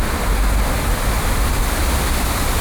Birds singing, Traffic Sound, Aircraft flying through